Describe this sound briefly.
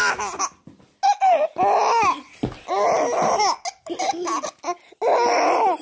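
A toddler laughing hard: about five peals of laughter with short breaks between.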